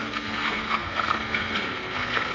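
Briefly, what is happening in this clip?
Shallow seawater lapping and sloshing around a camera held at the water's surface: a steady wash of splashing noise.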